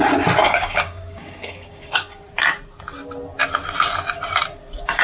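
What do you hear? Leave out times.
Cardboard packaging being handled by hand: light knocks, scrapes and rustles of card and paper.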